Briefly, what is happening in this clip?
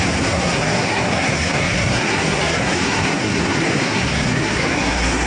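Steady road traffic on a rain-soaked road: tyres hissing on wet asphalt, with the engines of passing motorcycles, cars, a minibus and a truck rising and falling as they go by.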